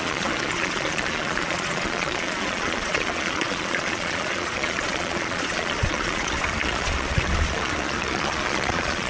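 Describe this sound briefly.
Shallow creek running over rocks, a steady babbling rush of water.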